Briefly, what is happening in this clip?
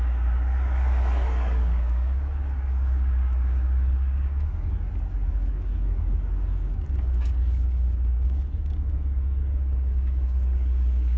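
Volvo 940 Turbo's turbocharged four-cylinder engine and road noise heard from inside the cabin, a loud steady low drone.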